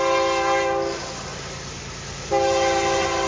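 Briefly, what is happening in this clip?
Diesel freight locomotive's multi-note air horn sounding for a grade crossing: a long blast, a short blast.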